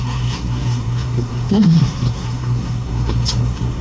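A woman gives a short 'mm' hum about two seconds in, falling in pitch, amid a few faint mouth clicks and smacks while eating. A steady low electrical hum runs underneath.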